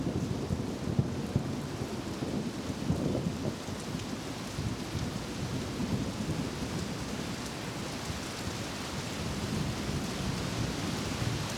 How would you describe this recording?
Thunderstorm, Sony ECM-MS907, Sony Hi-MD MZ-RH1